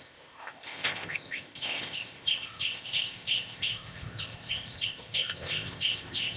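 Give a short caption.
Yellow-vented bulbul nestlings begging while a parent feeds them at the nest.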